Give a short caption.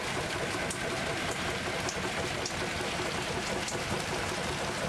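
Several vintage hot-bulb stationary engines running together, their firing beats and mechanical clatter blending into one steady, fast rhythm.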